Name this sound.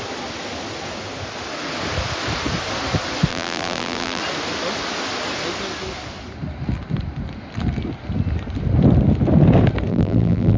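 flowing water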